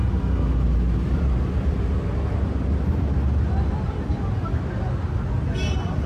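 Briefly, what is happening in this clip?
A car and a motorbike driving slowly past at close range on a street.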